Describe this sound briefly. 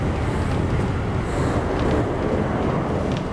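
Interior running noise of a Keikyu New 1000 series (1800 subgroup) electric commuter train at speed: a steady, loud rumble of wheels on rail, with a few faint clicks.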